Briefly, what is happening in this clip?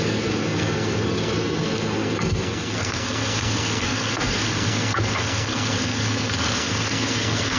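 Crabs sizzling in black pepper sauce in a frying pan.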